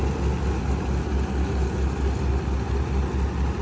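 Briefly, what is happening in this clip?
Self-propelled combine harvester running while cutting wheat: the diesel engine and the threshing gear make a steady, loud din.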